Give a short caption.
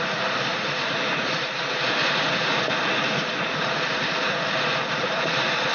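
Kiteboard planing over choppy water: a steady rush of spray and chop against the board, with wind buffeting the microphone.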